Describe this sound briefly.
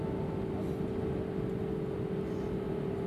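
Airbus A320-232's IAE V2500 engines running at low taxi power, heard inside the cabin as a steady hum with one strong held tone.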